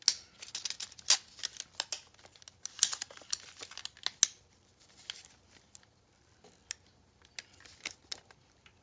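Handling sounds of a tape measure and a headset strap being moved about: a quick run of clicks and rustles for about five seconds, then only a few scattered clicks.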